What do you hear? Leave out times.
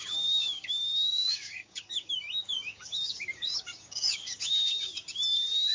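Caged oriental magpie-robin (kacer) singing loudly: long clear whistles held near one high pitch and slurred up and down at the ends, broken by quick phrases of short rising and falling notes.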